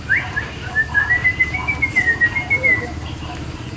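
A bird calling: one sharp rising note, then a fast string of short chirps that wavers around one pitch for about two and a half seconds.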